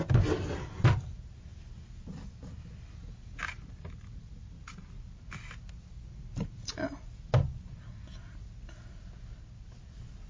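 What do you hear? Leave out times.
Household objects such as plastic bottles and containers being picked up, moved and set down: scattered knocks and thumps with some rustling.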